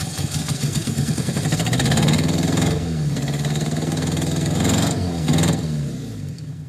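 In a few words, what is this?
car engine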